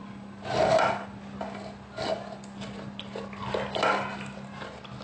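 A plastic spoon pressing and scraping thick mango-and-jaggery pulp against a steel mesh sieve to strain it: a few soft, wet scrapes, the clearest about a second in and near four seconds.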